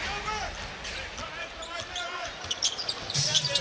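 A basketball being dribbled on a hardwood court over the murmur of an arena crowd during live play.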